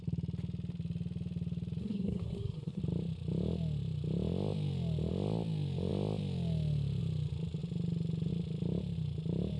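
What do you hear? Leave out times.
Baotian Speedy 50cc scooter engine running through an aftermarket performance exhaust, heard right at the muffler.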